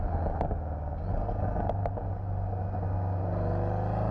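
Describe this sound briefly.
Porsche 718 Boxster GTS engine and exhaust running as the car is driven, a steady engine note that rises and falls a little with throttle.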